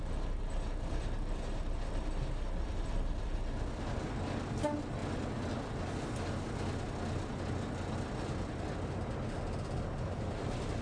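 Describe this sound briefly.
Ex-SNCF X5852 diesel railcar heard from inside its cab: a steady low rumble of engine and wheels on the rails.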